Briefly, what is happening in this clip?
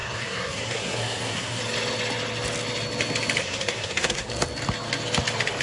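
Vacuum cleaner running steadily as its hose and bristle brush tool suck up crunchy debris from carpet, with constant crackling and rattling of bits drawn into the hose.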